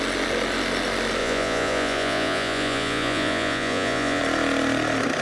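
DeWalt 20V MAX cordless reciprocating saw running steadily at full speed, its blade cutting through the wood of a small tree trunk.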